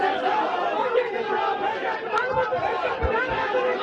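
Many people talking and shouting over one another: a dense crowd babble.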